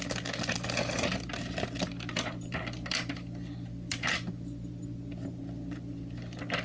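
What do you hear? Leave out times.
Clear plastic sticker sheets being handled.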